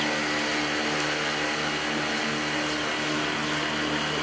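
A boat's motor running at a steady, unchanging pitch.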